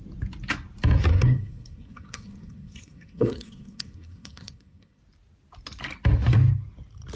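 Hands kneading sticky white school-glue slime, activated with borax solution, in a glass bowl: irregular wet squelches and sticky pops. The loudest come about a second in and again about six seconds in. The slime is still sticky and not yet fully activated.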